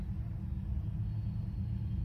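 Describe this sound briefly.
Laptop keyboard keystrokes, a few separate key clicks as a word is typed.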